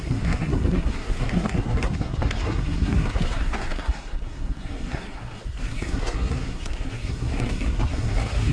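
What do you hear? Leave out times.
Wind rushing over the microphone and the rattle of a mountain bike rolling fast down a dirt trail, with frequent sharp knocks as the bike hits bumps.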